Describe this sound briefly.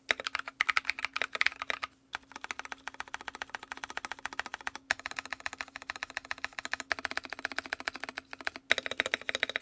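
Fast typing on a Drop Carina mechanical keyboard with AEBoards Naevy V1.5 tactile switches, NovelKeys plate-mount stabilizers and Ducky x MK Frozen Llama keycaps: a dense, rapid stream of keystrokes with a few brief pauses.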